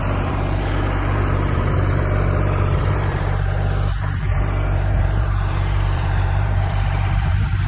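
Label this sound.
trencher engine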